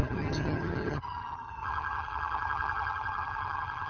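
Crowd noise and wind rumble on the microphone, cut off about a second in by a police car siren. The siren holds a steady tone, then breaks into a fast warble.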